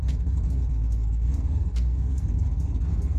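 A truck's engine running loud with a deep, steady rumble, heard from inside the cab as the truck starts to roll. A few sharp clicks sound over it.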